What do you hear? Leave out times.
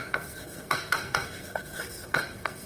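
Chalk writing on a chalkboard.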